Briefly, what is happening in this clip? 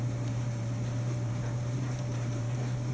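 Steady low mechanical hum with a few sharp clicks now and then.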